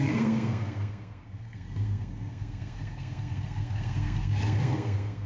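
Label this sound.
car engine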